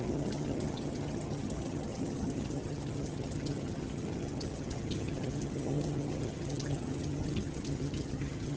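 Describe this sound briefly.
Thunderstorm.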